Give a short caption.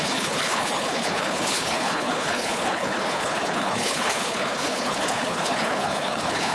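Cabin noise of a Blue Bird CS transit bus travelling at highway speed: its Cummins ISC diesel running steadily under road and wind noise, with many small clicks and rattles.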